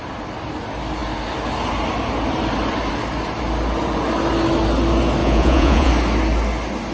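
A road vehicle passing by: a low rumble and tyre noise that build over several seconds, peak about five seconds in, then fade.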